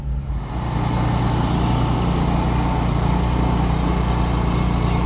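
A motor vehicle's engine running with a steady low hum; about half a second in, a louder rushing noise joins it and holds.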